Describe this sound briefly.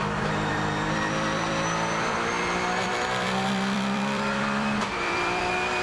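Porsche 997 GT3 Cup race car's flat-six engine at racing speed, heard from inside the cabin. The revs climb and drop again and again through gear changes and braking for corners. A thin high whine rises and falls with them.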